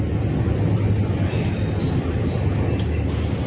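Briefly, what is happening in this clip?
City bus heard from inside the cabin while moving: a steady low engine and road rumble, with a few short sharp rattles or clicks.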